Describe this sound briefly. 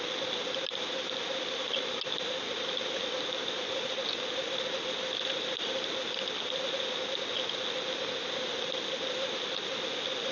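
Underwater sound picked up by a GoFish Cam fishing camera on the line.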